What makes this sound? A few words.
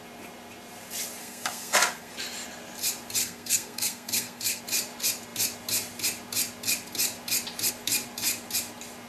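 wire brush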